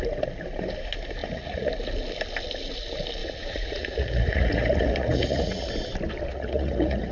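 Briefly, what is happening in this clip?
Muffled underwater rumble picked up by a camera on a scuba dive.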